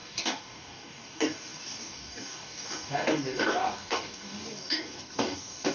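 Metal spoon stirring vegetables in an aluminium pot on a gas stove, striking the pot in sharp clinks, a couple early and a quick run of them from about halfway, over a steady sizzle of vegetables frying in oil.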